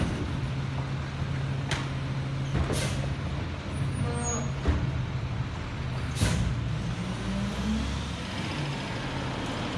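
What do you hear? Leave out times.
Diesel engine of a Peterbilt 320 garbage truck with a McNeilus automated side-loader body running, with several sharp metallic clanks.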